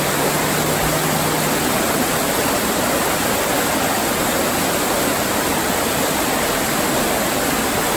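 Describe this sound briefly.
Salmon River rapids: fast, shallow water rushing over rocks in a steady, even rush.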